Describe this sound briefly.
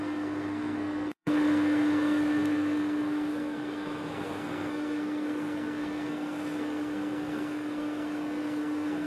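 Carpet extraction machine's vacuum motor running with a steady drone and hum while the cleaning wand is drawn over the carpet.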